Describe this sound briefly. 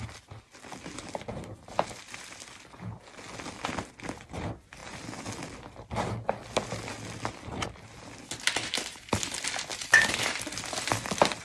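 Hands crushing and squeezing crumbled blocks of gym chalk in a bowl.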